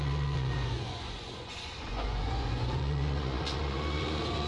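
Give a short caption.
Develon SD300N wheel loader's diesel engine running under load as it pushes soil, with higher whining tones rising and falling over the low engine note.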